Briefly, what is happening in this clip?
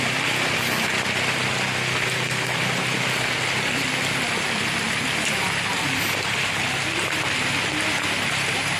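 Light rain falling steadily, an even hiss with a few drop ticks, under faint distant voices.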